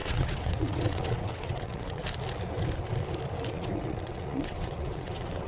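Electric scooter riding along a forest path: a steady low rumble with many small clicks and rattles from the ride over the ground.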